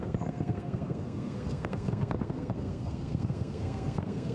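Fireworks display: a dense low rumble of bursting shells with many sharp bangs and crackles running through it, and wind on the microphone.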